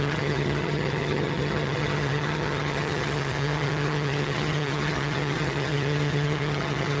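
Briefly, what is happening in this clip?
Engine of the vehicle carrying the camera, running steadily at low speed, heard through the cab.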